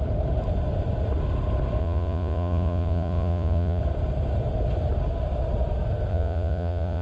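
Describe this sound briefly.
BMW R1100RT's air-cooled boxer twin engine running steadily as the motorcycle rides along, mixed with heavy wind and road noise on the bike-mounted microphone. Its pitch drifts up and down slightly a few times.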